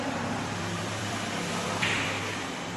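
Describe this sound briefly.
Chalk scratching on a blackboard as a word is written.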